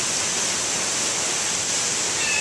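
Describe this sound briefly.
Waterfall pouring down onto rocks close by: a steady, loud rush of falling water, heavy in the hiss.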